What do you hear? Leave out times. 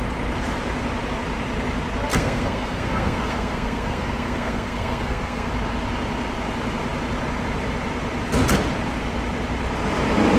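Volvo fire engine's diesel engine idling.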